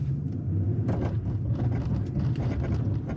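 Nissan Armada's 5.6-litre V8 pulling hard at full throttle, held at just over 2000 rpm under heavy load with traction control switched off. The engine rises in level right at the start and stays steady, with scattered knocks and clicks throughout.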